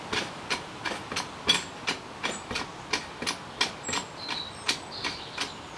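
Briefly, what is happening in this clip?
Hand-cranked winch on a small pedestal crane ratcheting as the hook is raised.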